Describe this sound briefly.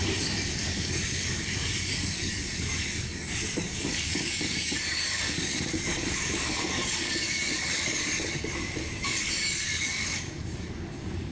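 Freight train of covered hopper cars rolling past at close range.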